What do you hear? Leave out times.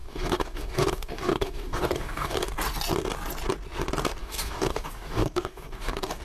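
Crushed ice being chewed, close to a lapel microphone: a rapid, unbroken run of crisp crunches.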